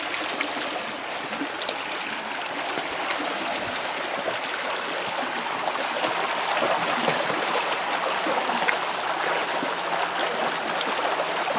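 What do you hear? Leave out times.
Shallow creek running, a steady rush of water, with dogs wading through it.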